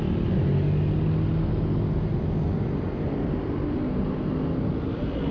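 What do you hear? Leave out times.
Heavy wind rush on the microphone of a moving bicycle.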